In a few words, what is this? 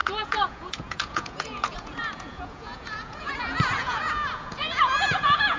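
players shouting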